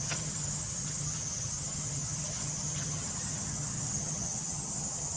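Steady outdoor ambience: a constant high insect-like drone over a low rumble, with one faint click about a third of a second in.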